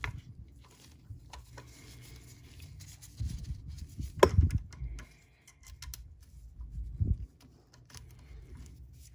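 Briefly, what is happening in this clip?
Scattered small clicks and light knocks of hand work on a vintage Singer 500J sewing machine: a screwdriver driving the screws of the stitch-indicator plate.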